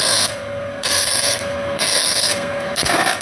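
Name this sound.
welding arc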